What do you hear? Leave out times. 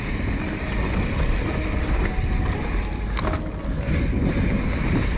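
Mountain bike riding down a dirt trail: wind rushing over the camera microphone over the tyres rolling on dirt and the bike rattling.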